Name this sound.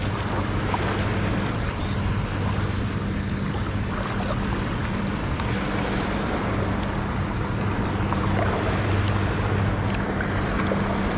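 outboard motor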